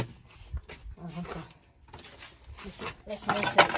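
Hands tapping a sheet of ceramic wall tile into wet cement: two sharp taps at the start. Later there is a brief low murmur, then near the end a run of scraping and clinking as tiling work goes on.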